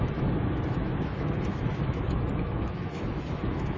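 Steady in-cab driving noise of a Kia Bongo 3 truck under way: a low rumble of the diesel engine and tyres on the road.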